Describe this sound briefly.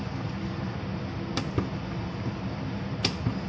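Wooden rolling pin rolling out dough on a round rolling board.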